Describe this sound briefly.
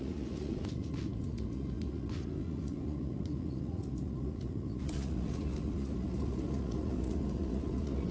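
Jet airliner cabin noise heard from a window seat: a loud, steady low rumble from the engines and from the plane rolling on the runway.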